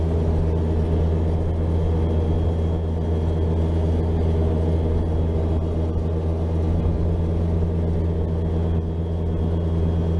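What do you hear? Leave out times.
Side-by-side ATV engine running steadily while cruising along a paved road, heard from on board as a loud, even drone.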